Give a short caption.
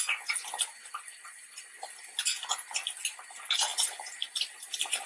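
An egg frying in a small copper pan: the hot fat crackles and pops in irregular bursts.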